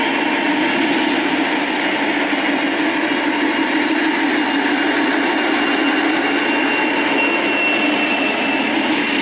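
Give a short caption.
Diesel locomotive engine idling: a steady, unbroken drone with a faint high whine above it.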